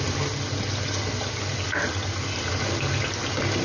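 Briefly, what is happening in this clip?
Ground onion paste sizzling steadily in hot oil in a karahi as it is fried toward light brown, with the spatula stirring and now and then clicking against the pan.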